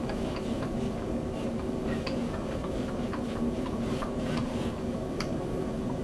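Scattered light clicks and taps from a wide paintbrush being worked on an acrylic palette and canvas, coming at uneven intervals over a steady low hum.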